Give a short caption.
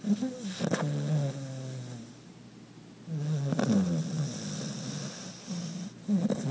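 Brindle pit bull puppy snoring loudly in deep sleep.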